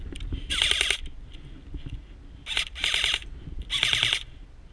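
Airsoft rifle fired in four short full-automatic bursts, each a fast run of clicks, the first about a second in and the last three close together near the middle.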